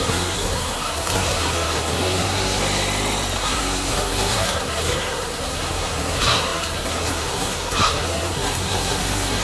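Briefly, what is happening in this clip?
Triumph Explorer XCa's three-cylinder engine running at low speed on a rutted dirt track.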